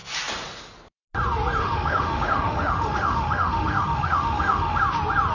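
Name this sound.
siren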